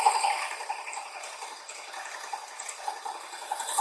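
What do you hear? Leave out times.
End mill in a Bridgeport-style milling head roughing out a steel press brake die on a metal planer mill, a steady cutting noise.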